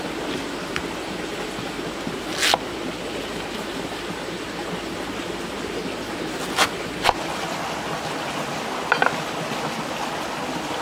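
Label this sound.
knife, twigs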